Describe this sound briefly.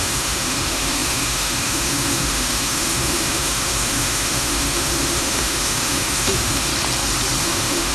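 Pieces of dough deep-frying in hot oil in a stainless steel pot, a steady sizzle.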